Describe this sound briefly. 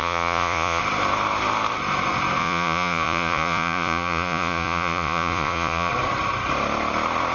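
ATV engine running hard at close range, its pitch rising and falling several times as the throttle opens and closes.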